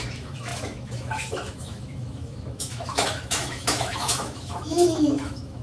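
Bath water splashing and sloshing in a baby bathtub while an infant is bathed, with a run of louder splashes in the second half. A short voice sound comes near the end.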